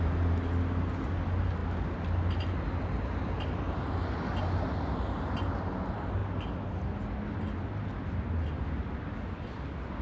Soundscapes > Urban
Straßengeräusche am Wiener Gürtel bei der Währingerstraße - Street noise on Vienna’s Gürtel near Währingerstraße
Autos fahren am Wiener Gürtel auf Höhe Währingersrtraße an einer Ampel vorbei. Im Hintergrund hört man eine U-Bahngarnitur der Linie U6 in die Station einfahren. Für Sehbehinderte Menschen hört man das Geh- bzw. Stoppsignal der Fußgängerampel. Autos fahren über den Wiener Gürtel. Straßenlärm. Cars pass a traffic light on Vienna’s Gürtel at the level of Währingerstraße. In the background, a subway train of line U6 can be heard entering the station. For visually impaired pedestrians, the walk/stop signal of the pedestrian traffic light is audible. Cars continue to drive along the Vienna Gürtel. Street noise.
Travel, Street, Road, Passing, Public, Cars